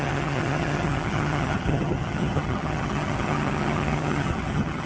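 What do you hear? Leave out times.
Kenworth T800B dump truck's Caterpillar C12 diesel engine running steadily, with a faint steady whine above it, as the tarp rolls back and the Strong Arm trailing axle lifts.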